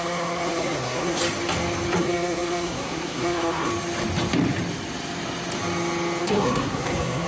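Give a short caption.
Hydraulic press for compacting metal chips into briquettes, running with a steady hum and a held tone from its hydraulic pump as the ram presses the shavings.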